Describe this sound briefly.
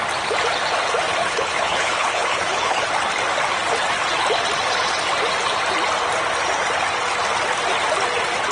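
A small brook running steadily over a shallow, rocky stretch: an even, unbroken rush of water.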